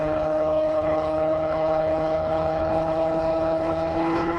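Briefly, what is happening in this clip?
Yamaha FZ6 inline-four motorcycle engine under way, its pitch rising slowly as the bike accelerates.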